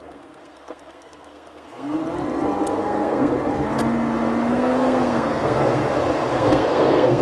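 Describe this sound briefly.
In-cabin road and engine noise of a minivan driving at night, sped up to triple speed.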